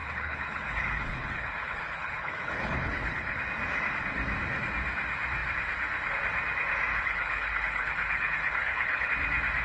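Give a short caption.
Model train of ScaleTrains GP30 diesel locomotives hauling boxcars rolling past on the layout track, a steady whirring rumble of wheels and motors.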